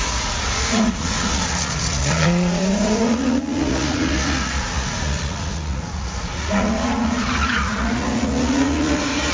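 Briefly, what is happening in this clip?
A car engine revving up and falling back again and again as the car is driven hard through tight turns.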